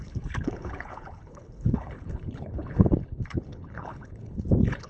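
Kayak paddling on choppy water: irregular splashes of paddle strokes and small waves slapping the hull, with some wind on the microphone.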